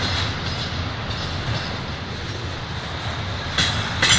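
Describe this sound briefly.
BNSF double-stack intermodal freight train rolling past, a steady rumble of wheels on rail.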